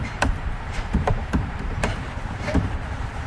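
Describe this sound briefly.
Computer keyboard being typed on: a dozen or so sharp key clicks at an irregular pace, over a steady low background hum.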